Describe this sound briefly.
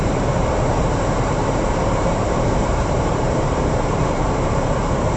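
Steady rushing noise heard from inside a car's cabin as it sits in a flooded street.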